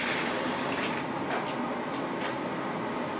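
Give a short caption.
Interior of a stationary Düsseldorf Stadtbahn light-rail car standing at a stop.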